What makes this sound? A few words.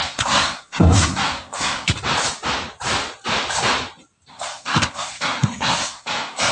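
mattock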